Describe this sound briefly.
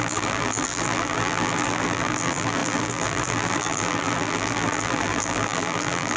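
Small chunks of food frying in oil in a wok: a steady sizzle, with short clicks and scrapes now and then as a spatula stirs against the wok.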